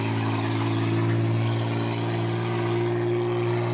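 A truck engine running under steady throttle at nearly constant revs as the vehicle drives over dirt.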